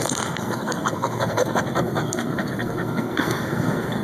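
A dog panting in short, quick breaths, with a sharp click about a third of a second in.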